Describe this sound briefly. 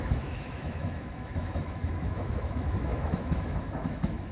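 Kagoshima City tram running over the track at a level crossing.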